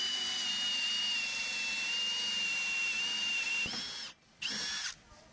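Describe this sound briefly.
Milwaukee M18 Fuel Gen 3 cordless hammer drill spinning a 1-1/4 inch Hole Dozer hole saw through a wooden board: a steady high motor whine whose pitch sags slightly as the saw cuts deeper.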